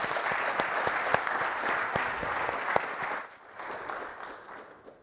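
Audience applauding, dense at first, then thinning and dying away over the last two seconds.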